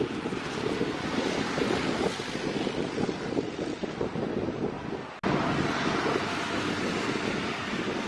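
Jet airliner engines at takeoff power, a steady rushing noise mixed with wind buffeting the microphone. The sound breaks off abruptly about two-thirds of the way through and resumes at once as a similar takeoff noise.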